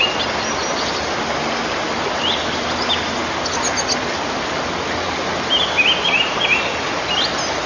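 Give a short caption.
Steady rain falling on foliage.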